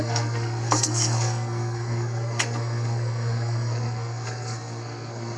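A steady low kitchen hum, with two sharp clinks of metal utensils on an iron griddle, about one second and two and a half seconds in.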